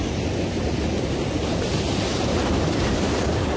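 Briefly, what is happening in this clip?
Small waves breaking and washing up a sandy beach.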